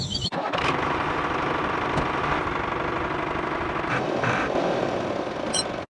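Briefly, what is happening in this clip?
Bird calls: a run of short, evenly repeated high chirps.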